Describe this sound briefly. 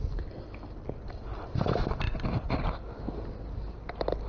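Small metallic clicks and handling noises from hands hooking a motorcycle clutch cable back into its lever.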